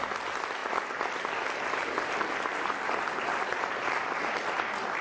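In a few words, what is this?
applause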